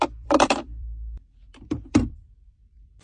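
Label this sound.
car door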